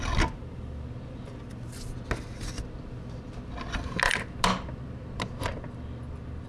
Sound effects > Objects / House appliances
Making Coffee from a Kurig Coffee Maker
Recording was near the front of the machine.
kitchen, squirt